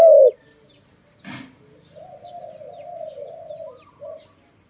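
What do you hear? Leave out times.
Spotted dove cooing loudly.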